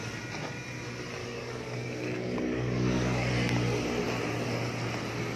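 A vehicle engine runs steadily nearby with a low, even hum that swells about two and a half seconds in. A single sharp click comes about three and a half seconds in.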